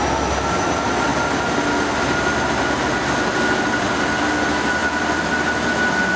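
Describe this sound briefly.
Class 66 diesel locomotive's EMD 12-cylinder two-stroke engine under power, pulling a rake of coaches out of a covered station.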